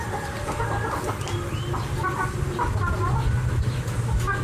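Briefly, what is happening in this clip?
Scattered sharp metallic clicks and light knocks as hands seat a welding-wire spool on the hub of a Daiden MIGi 130 MIG welder and tighten its locking nut, over a low steady hum. Bird calls in the background.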